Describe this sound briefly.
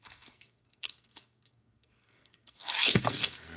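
Small plastic clicks and rattles.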